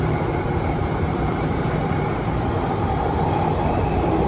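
Inside an MTR A-train electric multiple unit running at speed in a tunnel: a steady rumble with a low steady hum over it.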